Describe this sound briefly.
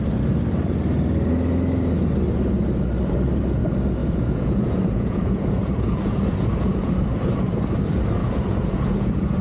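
Honda Africa Twin CRF1100's parallel-twin engine running steadily at low to moderate revs as the bike is ridden on a dirt track, its pitch rising and falling a little with the throttle.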